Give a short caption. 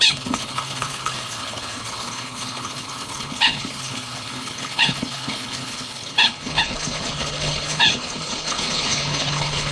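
Battery-operated Trumpet Monkey toy running.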